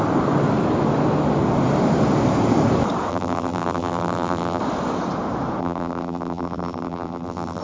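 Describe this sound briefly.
City street traffic heard from above the road: a heavy vehicle approaches and passes.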